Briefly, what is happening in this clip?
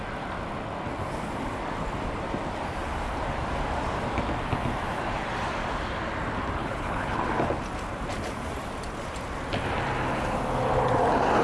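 Road traffic from passing cars with wind noise from a moving bicycle.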